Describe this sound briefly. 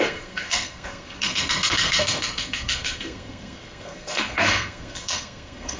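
A cat's plastic cone collar knocking and rubbing against cardboard boxes as the cat noses into them.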